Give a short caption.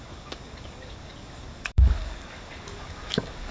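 Close-up eating sounds: a person chewing grilled cow skin.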